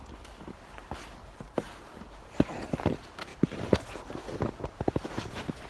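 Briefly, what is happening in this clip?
Wooden sticks knocking together at irregular intervals in a mock sword fight, with footsteps in snow.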